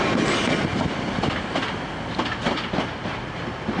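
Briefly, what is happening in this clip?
TransPennine Express Class 185 diesel multiple unit passing and pulling away: its diesel engines run with a steady low note while the wheels click over rail joints and pointwork.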